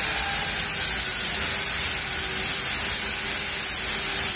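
A steady hiss with a thin high-pitched whine running through it.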